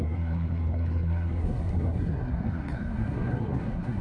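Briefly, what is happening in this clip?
Alexander Dennis Enviro 400 double-deck bus on the move, heard from inside the passenger saloon: its diesel engine drones deeply under load over steady road and body noise.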